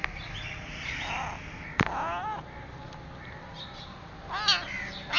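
Tabby kitten meowing: one meow about two seconds in, then two more near the end, the last the loudest. A sharp click comes just before the first meow.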